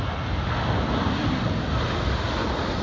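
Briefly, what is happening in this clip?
Twin-engine jet airliner climbing out after takeoff.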